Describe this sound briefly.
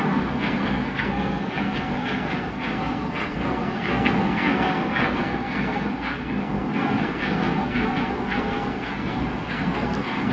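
A steady mechanical rumble with a fast, regular clatter running through it.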